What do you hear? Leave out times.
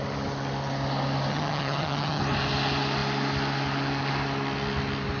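Corded electric lawn mower running, a steady motor hum with the whirr of the blade cutting through long grass.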